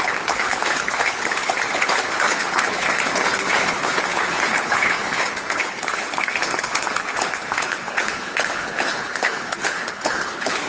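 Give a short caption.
Audience applauding.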